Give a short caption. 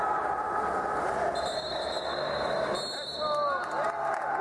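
Spectators shouting and cheering without a break, with a referee's whistle sounding short, high blasts several times.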